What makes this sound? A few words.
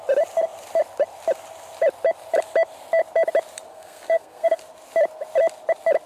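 metal detector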